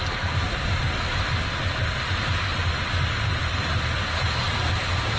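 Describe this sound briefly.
Water rushing down an enclosed body waterslide tube as a rider slides through it: a loud, steady rush with a deep rumble underneath.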